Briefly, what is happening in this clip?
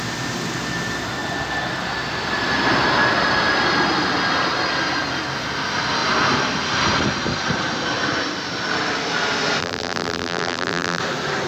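A Boeing 767-300ER's jet engines droning on final approach as the airliner comes closer.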